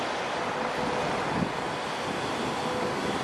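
A passenger train of 25T coaches, with an SS8 electric locomotive at the rear, rolling past close by. Wheels on rail give a steady rolling noise, with a faint whine that comes and goes in the second half.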